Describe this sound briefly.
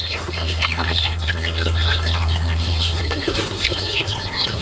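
A flock of young chickens and chicks peeping and clucking as they crowd a feeder, a dense run of many short, high, falling peeps overlapping one another. A steady low hum runs underneath.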